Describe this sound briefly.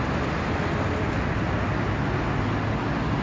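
Road traffic at a busy junction: cars passing.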